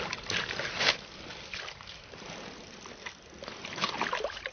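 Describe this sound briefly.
A hooked rainbow trout splashing in the water of an ice-fishing hole as it is brought up and grabbed by hand, in irregular bursts.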